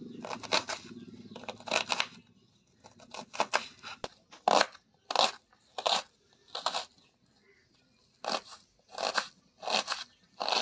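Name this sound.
knife chopping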